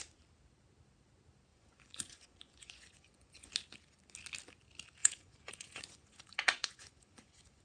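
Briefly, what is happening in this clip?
Gold glitter slime squeezed and kneaded by hand, giving off sticky crackles and small pops in irregular bursts.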